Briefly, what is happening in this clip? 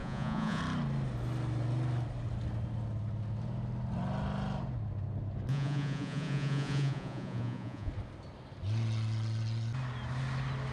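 Off-road race vehicles' engines revving hard, the pitch climbing and dropping again and again as they accelerate and back off.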